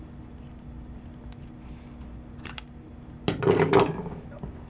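Scissors snipping through the tag ends of 550 paracord close to a finished bracelet: a few faint clicks, then a louder cluster of snips and rustling about three and a half seconds in.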